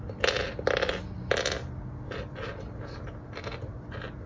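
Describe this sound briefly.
Small hard ring-shaped dog treats set down one by one on a hardwood floor: a dozen or so light, irregularly spaced clicks and taps.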